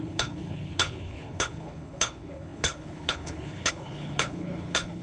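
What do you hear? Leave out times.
Hand hammer forging red-hot file steel on a steel anvil block.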